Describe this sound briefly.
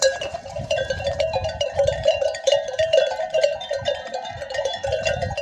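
Bells on a flock of sheep clanking irregularly, several ringing at once.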